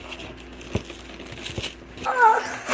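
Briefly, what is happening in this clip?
Handling of a cardboard box and the clear plastic bag around a cordless reciprocating saw as it is unpacked.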